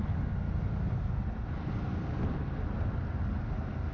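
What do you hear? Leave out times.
Ducati Multistrada 1200 Enduro's V-twin engine running at a steady cruise, mixed with wind noise on the microphone riding along with it.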